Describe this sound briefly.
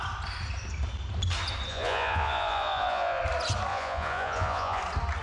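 Volleyball rally in a large sports hall: sharp smacks of hands on the ball, beginning with a serve, amid players' short shouted calls throughout.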